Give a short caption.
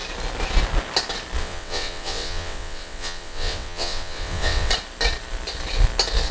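Minced garlic sizzling in hot oil in a wok while it is stir-fried, a metal spatula scraping and clicking against the wok again and again.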